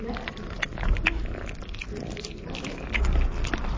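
Kittens chewing and smacking on chunks of wet cat food, with many quick, sharp little clicks of eating, over a low rumble that gets louder about a second in and again near the end.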